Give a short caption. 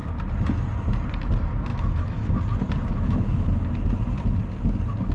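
Cat exercise wheel turning under a running cat: a rolling rumble with rattling clicks.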